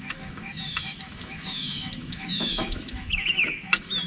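Birds singing in the background: several short whistled calls that slide downward, a quick run of chirps about three seconds in, and a held whistle near the end, with a few faint clicks.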